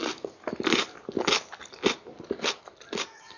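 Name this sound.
salad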